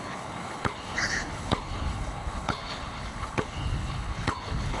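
Basketball being dribbled on an outdoor asphalt court: five sharp bounces, a little under a second apart. A short bird call is heard about a second in.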